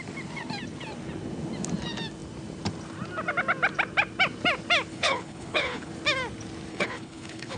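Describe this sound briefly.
Waterbirds calling.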